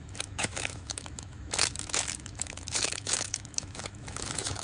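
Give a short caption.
Clear plastic bags crinkling in quick, irregular crackles as the mini squishy toys sealed inside them are picked up and handled.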